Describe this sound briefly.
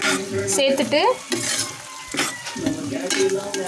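Metal ladle stirring thick, oily tomato pickle in a metal pot on the stove, with the oil sizzling and several sharp scrapes of the ladle against the pot.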